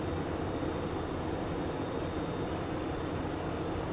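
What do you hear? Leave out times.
Steady cockpit noise of a Cessna Citation Encore business jet in flight on approach.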